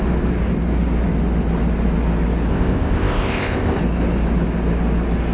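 Steady engine and road noise of a car on the move, heard from inside its cabin.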